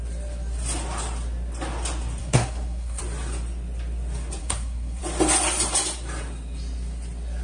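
Kitchenware being handled: a single sharp knock, then a short run of clattering knocks past the middle, over a steady low hum.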